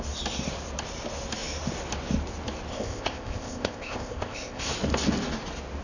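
A Phillips screwdriver turned by hand drives a wood screw into a cajon's laminate-faced front panel. It gives faint scraping and scattered small clicks as the screw bites and its head is sunk below the striking surface.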